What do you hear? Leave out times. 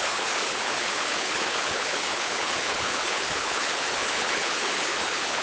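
Twin waterfall, two streams falling down a steep rock face into one plunge pool: a steady, unbroken rush of falling water.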